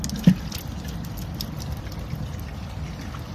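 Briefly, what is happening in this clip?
Water trickling and pouring, a steady running-water noise through most of the stretch.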